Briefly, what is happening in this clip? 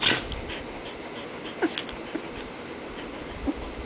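A large dog play-biting a small puppy: many short, irregular dog noises and mouth sounds.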